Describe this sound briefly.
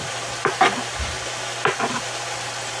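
Chef's knife cutting a block of cheese into chunks on a cutting board.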